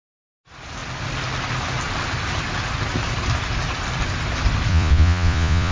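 Heavy rain pouring onto wet pavement: a steady hiss that starts suddenly under a second in, with a low rumble underneath that swells about five seconds in.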